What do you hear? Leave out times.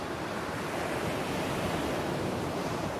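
Steady rushing noise of ocean waves and surf.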